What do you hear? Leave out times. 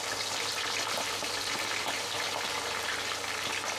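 Water-soaked aubergine wedges going into hot oil.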